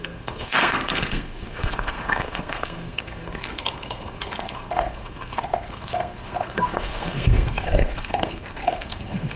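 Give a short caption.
A yellow Labrador retriever crunching and chewing a dog treat: irregular faint crunches and clicks, a few sharper ones early on.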